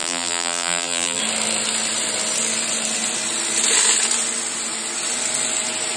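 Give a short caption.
Upright vacuum cleaner running steadily on carpet: a constant motor hum under a strong airflow hiss.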